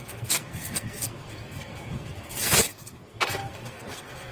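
Plastic opening pick scraping along the edge of a phone as its casing is pried apart, with a few short scrapes and clicks of the clips letting go; the loudest comes about two and a half seconds in.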